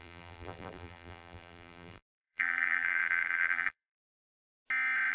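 Wind and rain gusting on the microphone, which cuts off about two seconds in. Then an Emergency Alert System header sounds: two harsh, buzzy data bursts about a second apart, the loudest sound here.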